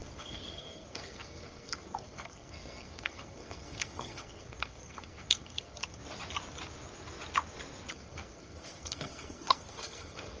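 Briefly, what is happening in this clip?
A person eating rice and curry by hand from a steel plate.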